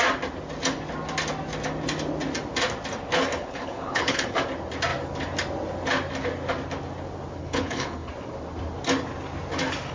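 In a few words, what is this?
metal parts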